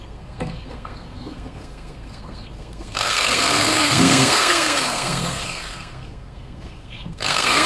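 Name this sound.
drill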